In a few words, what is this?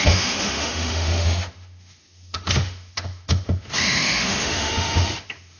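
drill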